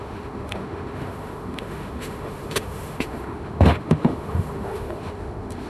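Clicks and knocks of a pilot climbing out of an F-35B cockpit onto the metal boarding ladder, with a cluster of louder knocks about three and a half seconds in, over a faint steady hum.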